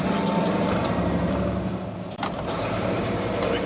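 Semi truck's diesel engine pulling steadily under load, heard from inside the cab as it accelerates up the on-ramp. About two and a half seconds in the sound briefly drops away with a click, then comes back.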